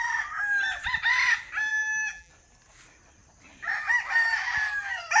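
Gamecock roosters crowing: a run of crows, a quiet gap of about a second and a half near the middle, then more crowing near the end.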